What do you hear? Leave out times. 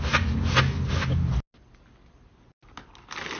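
Candy corn poured from a plastic bag into a white ceramic sectioned platter.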